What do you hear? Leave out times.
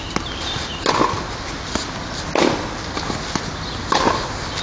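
Tennis balls struck by a racket in a baseline rally on a clay court.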